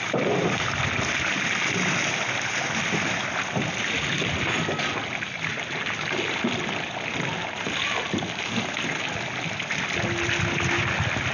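Water from a garden hose spraying and splashing over a water buffalo's wet back and running off into mud, with a single sharp knock about half a second in.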